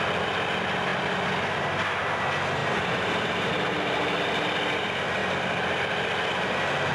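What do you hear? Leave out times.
Heavy diesel engine of a Menck cable-operated crawler crane running steadily, a continuous low drone.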